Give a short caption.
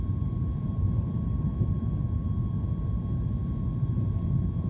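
Jet airliner cabin noise just after takeoff: a steady low rumble of engines and airflow with a thin steady whine above it.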